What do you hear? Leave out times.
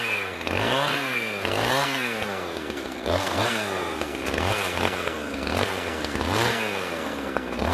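Two-stroke chainsaw revving up and down over and over as it cuts branches.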